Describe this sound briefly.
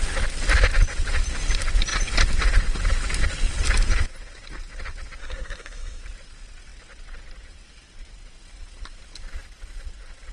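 Mountain bike rolling fast down a dirt and stone singletrail.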